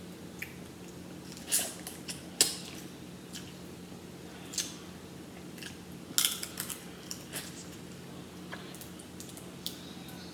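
Crab leg shells being cracked and snapped apart by hand: a scattering of sharp cracks and clicks, the loudest about one and a half, two and a half and six and a half seconds in, over a faint steady hum.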